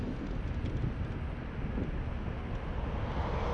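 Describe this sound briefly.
Steady rush of wind buffeting the microphone and tyre noise on asphalt from a Xiaomi Mi Pro 2 electric scooter riding along a city road.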